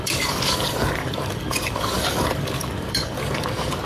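Steel spoon stirring black chickpeas in a yogurt and oil masala in a metal pot, scraping and clinking lightly against the pot a few times as the masala is fried.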